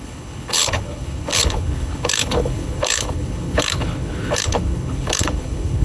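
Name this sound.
ratchet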